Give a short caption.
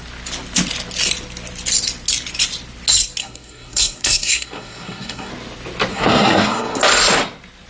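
Small metal objects clinking and jingling in a string of short sharp taps.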